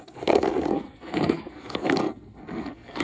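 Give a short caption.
Close-miked mouth crunching and chewing of lumps of pressed corn starch.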